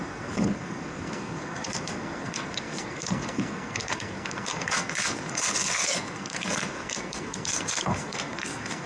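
Brown paper mailer bag being crumpled and torn open by hand: a run of crinkles and rips, densest in the middle. A sharp thump about half a second in is the loudest sound.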